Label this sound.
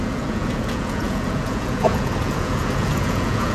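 traffic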